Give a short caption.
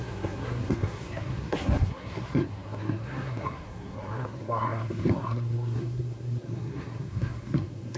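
Hand screwdriver driving screws into a plastic TV back cover and the set being handled: scattered clicks and knocks over a steady low hum.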